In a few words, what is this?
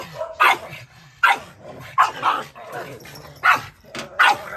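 dog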